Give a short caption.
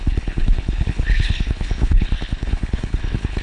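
Axial Yeti XL RC car's electric motor and drivetrain whining in short rising runs as it accelerates, over a steady low rumble.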